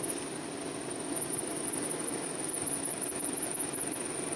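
Cricket chirping in fast, very high-pitched pulses, several a second, falling silent for about a second near the start and then carrying on. Under it is a soft low hum of bees in the hives.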